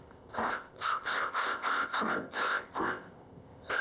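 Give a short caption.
Cordless drill driving screws into a wooden workbench leg to fasten a caster bracket.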